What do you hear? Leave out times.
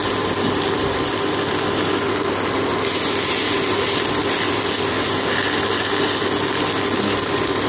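Saag pakora batter of chopped greens and gram flour sizzling steadily as it fries in hot oil in a kadhai.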